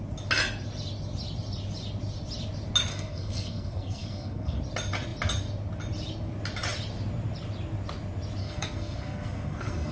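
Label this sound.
metal dishes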